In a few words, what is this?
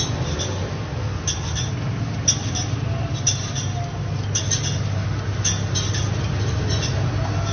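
knife scraping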